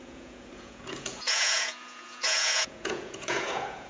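Sewing machine stitching in two short bursts of about half a second each, a second apart.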